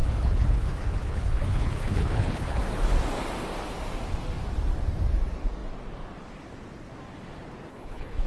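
Surf breaking and washing up the beach, with wind buffeting the microphone in a heavy low rumble that eases after about five seconds and picks up again near the end.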